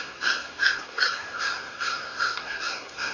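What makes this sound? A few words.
puppy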